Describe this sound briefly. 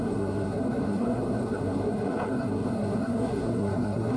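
Blomberg WNF9448 front-loading washing machine tumbling a wet load during its wash: the drum motor hums steadily as the drum turns.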